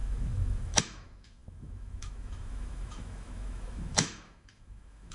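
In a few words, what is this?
rifle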